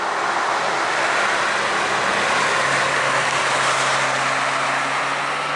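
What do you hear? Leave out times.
Rally car engines at high revs as cars pass on the stage.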